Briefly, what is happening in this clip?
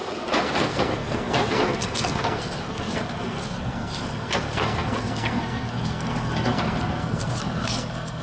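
Kubota M6040SU tractor's diesel engine running steadily as it works across a field.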